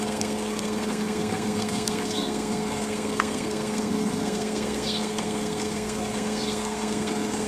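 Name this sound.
hum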